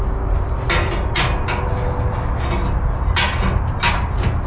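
A metal grill-lifting tool scraping and clinking against the stove's metal grill grate as it is hooked in to lift the grate out: four short scrapes, spaced irregularly.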